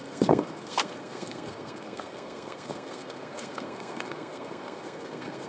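Footsteps on a concrete path over a steady outdoor background hiss, with one brief louder sound just under half a second in.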